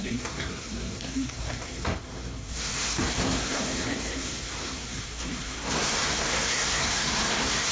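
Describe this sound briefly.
Steak sizzling in a stainless frying pan over a gas burner, with a few sharp clinks of a utensil against the pan.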